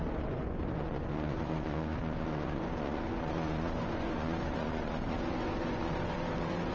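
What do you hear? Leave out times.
Open-wheel single-seater racing car's engine running hard, heard onboard.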